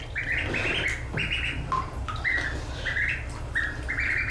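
Ducklings peeping, a quick string of short, repeated calls.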